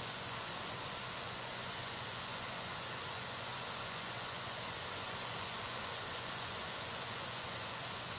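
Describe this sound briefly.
Steady high-pitched insect chorus.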